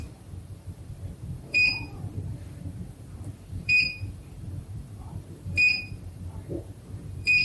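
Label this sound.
embroidery machine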